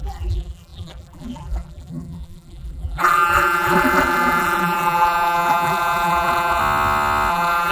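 Miyako rechargeable electric gallon water pump's small motor switched on by its top button about three seconds in, running dry with a steady whine for about five seconds, then cut off abruptly.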